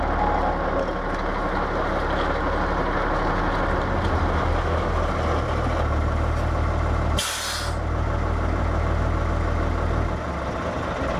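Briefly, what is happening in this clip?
Cummins 855 (335) diesel of a 1952 Kenworth CD521 running steadily under way at low speed through dual 7-inch exhaust pipes, a deep, even drone.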